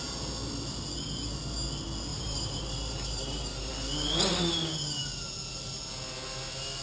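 Small quadcopter's brushless motors and propellers whining steadily while it hovers with barometric altitude hold on. About two-thirds of the way in, the whine rises in pitch and loudness to a peak and falls back.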